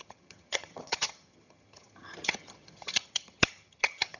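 Clear plastic coin flip handled and pulled open by fingers, giving a string of sharp plastic clicks and crackles, the loudest about three and a half seconds in.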